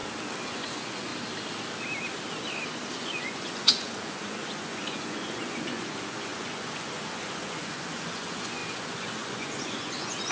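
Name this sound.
ambience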